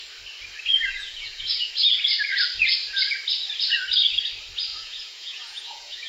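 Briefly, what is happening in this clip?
Several small birds singing and chirping over one another, with a fast high trill that comes back a few times.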